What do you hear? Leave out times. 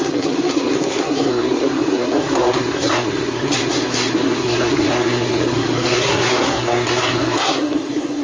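Steady mechanical hum of commercial dish-room machinery, with scattered knocks and clatter of dishes and racks.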